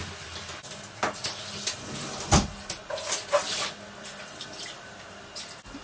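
Handheld shower head spraying water for about a second, rinsing the glass of a shower enclosure, among knocks and clatter of handling; the loudest sound is a single thump just before the spray.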